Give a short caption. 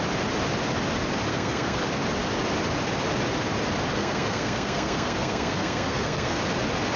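Cave stream in flood, muddy water rushing and churning over boulders at the cave entrance: a loud, steady rush of turbulent water. The stream runs like this only after heavy rain.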